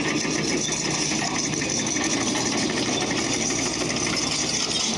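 Heavy road-works machine running steadily, its engine note mixed with continual rattling and small clicks.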